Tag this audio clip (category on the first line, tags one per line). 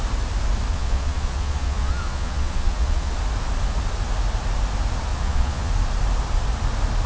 Soundscapes > Nature
soundscape
natural-soundscape
raspberry-pi
field-recording
meadow
nature
alice-holt-forest
phenological-recording